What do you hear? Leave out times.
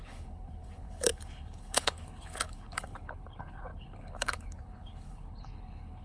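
German Shepherd biting and chewing raw chicken held in a person's hand, with sharp crunches and snaps.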